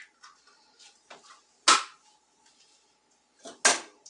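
Two eggs cracked one after the other against the rim of a small metal bowl: two sharp taps about two seconds apart, with faint shell and clinking sounds between.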